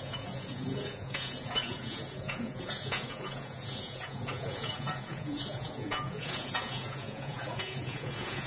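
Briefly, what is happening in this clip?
Kobe beef sizzling on a hot flat steel griddle, a steady high hiss, with scattered short clicks and scrapes of a steel spatula and knife against the griddle plate.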